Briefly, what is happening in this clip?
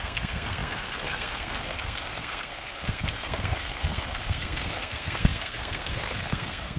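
Steady rush of running water.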